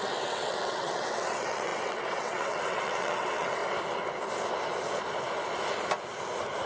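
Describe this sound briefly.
Handheld gas torch flame running with a steady hiss, held on a burning polymer pistol magazine.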